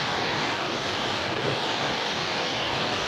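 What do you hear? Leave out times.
Rain falling steadily, a constant even hiss.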